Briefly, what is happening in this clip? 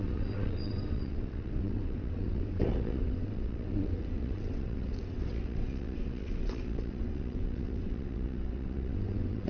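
Diesel engines of demolition excavators running steadily.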